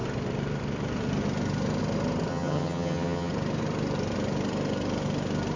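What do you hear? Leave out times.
Riding lawn mower engine running steadily while it cuts tall, thick grass.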